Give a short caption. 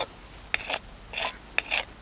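Warm water trickling into powdered roasted toor dal in a stone mortar.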